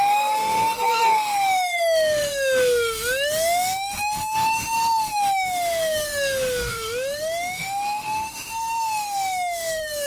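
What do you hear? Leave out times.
Ambulance siren wailing.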